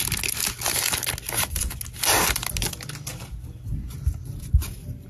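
Plastic wrapper of a Panini Donruss basketball card pack being torn open and crinkled by hand, with a loud rip about two seconds in. After that the noise thins to a few faint clicks.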